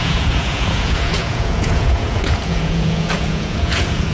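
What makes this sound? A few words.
footsteps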